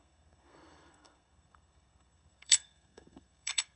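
Small clicks of a stainless-steel watch caseback being fitted by hand onto the case of a Wenger Field watch: one sharp click about two-thirds of the way through, then a few lighter clicks near the end.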